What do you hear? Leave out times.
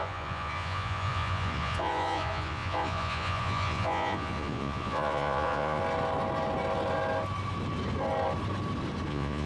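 Multi-note horn of the lead CSX GE AC4400CW locomotive sounding for the grade crossing.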